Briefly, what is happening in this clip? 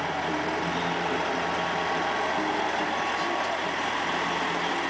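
Semi-truck's diesel engine running steadily at low speed as it tows a flatbed trailer past.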